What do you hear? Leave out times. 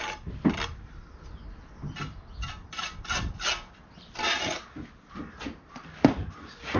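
Steel brick trowel working mortar on a brick course: runs of quick taps of the blade on mortar and brick, with short scraping strokes between them.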